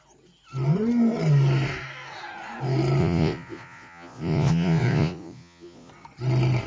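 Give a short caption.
Lions roaring.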